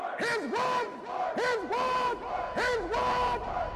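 Group of voices shouting a chant in unison: a quick string of short calls, each rising and then falling in pitch.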